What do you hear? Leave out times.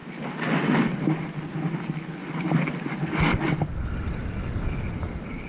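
Knocks and rustling of a spinning rod and reel being handled and cast.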